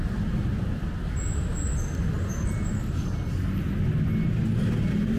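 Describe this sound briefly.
Road traffic: a steady low rumble of passing vehicles.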